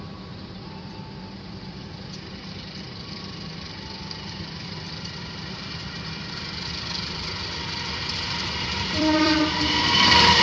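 Argo Parahyangan express trains: a steady low rumble of the train running, growing louder as an oncoming Argo Parahyangan approaches on the next track. About nine seconds in, a locomotive horn sounds twice, a short blast and then a longer one, and the passing train's rush is loudest at the end.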